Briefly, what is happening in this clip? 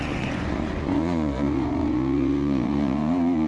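2020 Kawasaki KX450's four-stroke single-cylinder engine with a Pro Circuit slip-on exhaust, heard up close from on board, revving hard and backing off again and again under race load, its pitch rising and falling with each burst of throttle.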